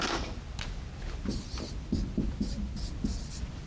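Marker writing on a whiteboard: a short sharp noise just after the start, then from about a second in a run of short scratchy strokes as letters are drawn.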